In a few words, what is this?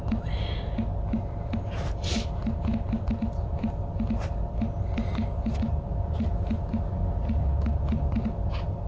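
phone tapping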